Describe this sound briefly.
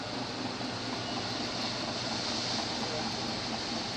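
The ferry Misen Maru's engines running with a steady hum as it passes close, over a constant rush of churning wash and water.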